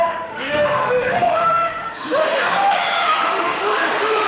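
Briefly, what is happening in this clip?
A basketball being dribbled and bouncing on a hardwood gym floor.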